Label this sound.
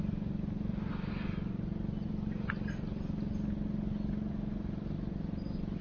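ambient hum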